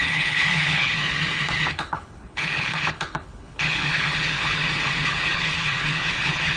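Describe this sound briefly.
FM radio static from the speaker of a Milwaukee M12 radio on a poorly received station: a steady hiss with a low hum.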